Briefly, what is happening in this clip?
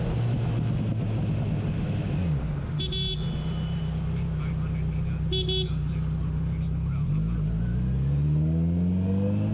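Motorcycle engine running steadily under way, heard from the rider's seat.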